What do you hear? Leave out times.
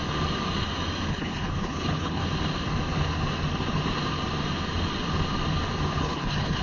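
Triumph motorcycle engine running steadily under way, with wind rushing over the helmet-mounted microphone.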